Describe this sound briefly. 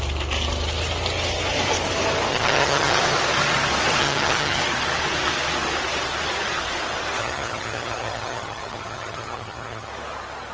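Nissan pickup truck driving through a muddy puddle: its engine runs under load while the tyres splash and spray water and mud.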